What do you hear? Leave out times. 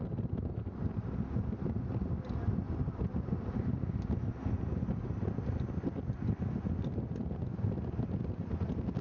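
Steady low rumble of a moving car, its road and engine noise mixed with wind buffeting the microphone.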